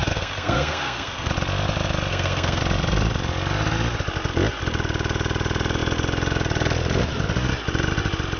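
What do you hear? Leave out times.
KTM enduro motorcycle engines revving hard in repeated bursts, the pitch climbing and dropping again and again as the bikes are forced up a steep, muddy slope.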